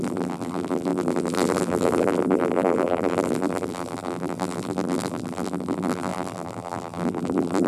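Wind buffeting the microphone outdoors: a low, rumbling rush that swells and eases, dropping back about six and a half seconds in before rising again.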